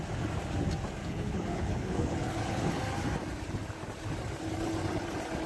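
Engine and tyres of a jeep driving along a wet gravel road, heard from its open side window as a steady low rumble, with wind buffeting the microphone.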